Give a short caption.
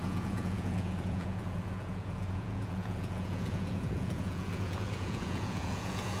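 The original 400 cubic-inch V8 of a 1968 Buick GS 400 idling steadily.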